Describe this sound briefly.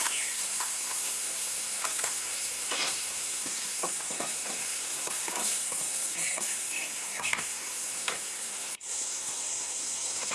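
Onions and garlic sizzling in hot olive oil in a wok, with short clicks and scrapes of a spatula stirring them. The sizzle starts and stops several times.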